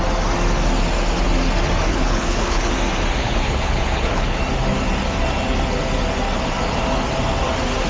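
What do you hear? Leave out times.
City street traffic.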